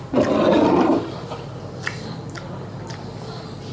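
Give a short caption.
Mouth noises while eating juicy pomelo.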